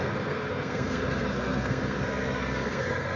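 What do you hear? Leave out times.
Remote-control Cat 336D scale hydraulic excavator running steadily as it digs, a constant engine-like drone.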